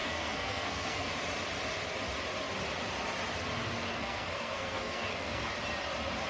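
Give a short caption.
O scale model trains rolling past on the layout's track: a steady rumble of wheels and motors on the rails, with no break.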